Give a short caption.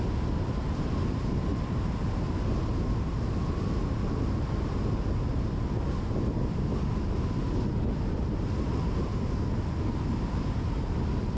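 Car travelling at speed on a highway.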